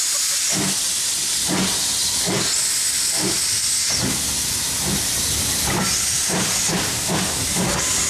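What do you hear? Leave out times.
Steam train passing close by: a steady hiss of escaping steam.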